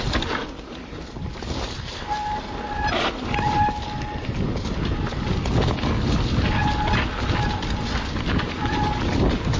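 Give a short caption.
Mountain bike descending a dirt singletrack: steady rumble and rattle of tyres and bike over the rough trail, with wind on the microphone.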